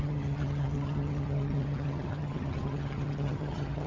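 Boat engine running steadily at low speed: a low, even droning hum under a wash of noise.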